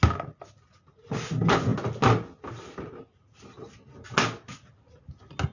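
Plastic casing and lid of a twin-tub washing machine being handled and pried open: a sharp knock about a quarter second in, then scraping and rattling, and another loud knock about four and a half seconds in.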